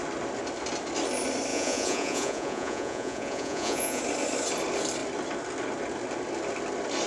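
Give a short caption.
Benchtop drill press running, its bit cutting holes through sheet-metal pieces: a steady cutting noise with several brief, sharper bursts as the bit bites into the metal.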